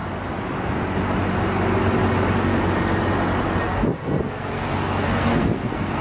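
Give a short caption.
A motor vehicle's engine running.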